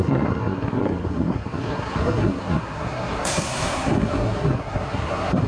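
Freightliner M2 106 flatbed truck's diesel engine running as it drives off, with a short hiss about three seconds in.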